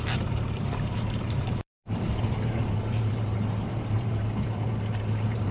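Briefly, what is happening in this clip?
A steady low hum under running, trickling water.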